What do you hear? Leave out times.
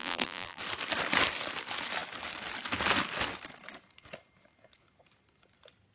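Plastic parcel packaging and bubble wrap crinkling and tearing as they are handled and opened. The crinkling is irregular and comes in two long stretches.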